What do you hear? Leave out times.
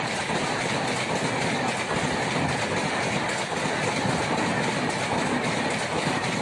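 Express train's horn sounding as the train approaches at speed.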